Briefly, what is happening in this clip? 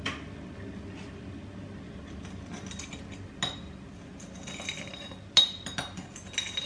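Kitchen utensils clinking against glass and ceramic dishes on a counter: about six sharp, ringing clinks.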